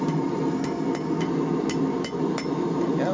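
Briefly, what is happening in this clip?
Hand hammer striking a hot steel wrench on an anvil horn, bending it into a curve.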